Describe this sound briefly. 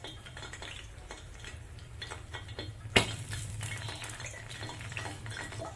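A steel spoon clinking and scraping against a metal unniyappam pan as batter is dropped into the wells of hot coconut oil, with a soft frying sizzle that grows as more wells fill.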